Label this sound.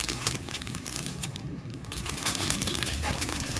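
plastic wrapping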